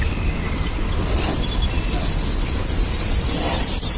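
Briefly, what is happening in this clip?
Garden birds chirping and calling, over a steady low rumble.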